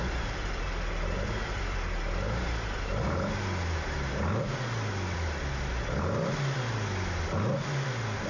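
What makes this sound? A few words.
car engine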